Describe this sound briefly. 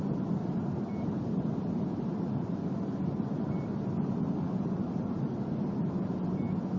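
Nakami DV 11140 portable evaporative air cooler's fan running steadily. About ten short, high beeps from its control panel sound as its buttons are pressed.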